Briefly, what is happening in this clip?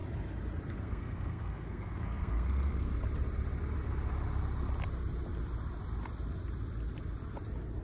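Car engine idling steadily.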